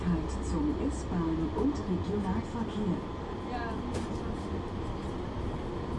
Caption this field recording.
Silent travelling with the tram in Cologne.